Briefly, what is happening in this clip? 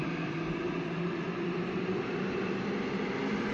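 Seoul Line 7 subway train moving along the platform behind the screen doors: a steady rumble and hiss of the running train, with a few electric motor tones that drift gently in pitch.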